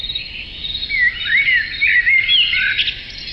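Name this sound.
birds and crickets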